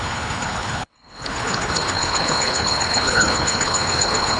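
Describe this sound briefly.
Outdoor ambience: a steady hiss under a high, continuous trill, with a few brief bird chirps.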